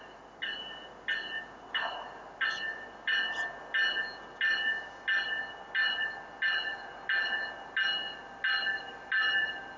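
Railroad warning bell ringing steadily, about three strikes every two seconds, each strike a clear ringing tone that dies away. The strikes grow somewhat louder as a commuter train approaches.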